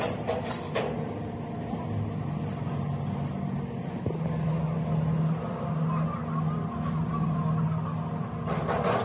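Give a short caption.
Workshop noise: steel parts of a corn sheller being handled and fitted.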